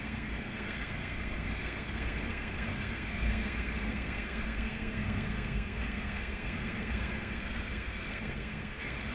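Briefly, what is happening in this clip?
Motorbike engine running while riding along a street, with wind and road noise.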